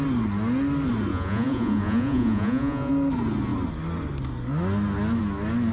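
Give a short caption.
Ski-Doo snowmobile's turbocharged two-stroke engine being ridden hard through deep powder.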